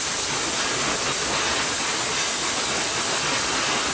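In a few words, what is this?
arc welder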